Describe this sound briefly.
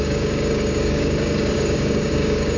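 Honda GX160 single-cylinder four-stroke engine on a small generator running steadily at constant speed.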